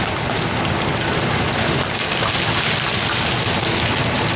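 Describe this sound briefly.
Restaurant kitchen noise.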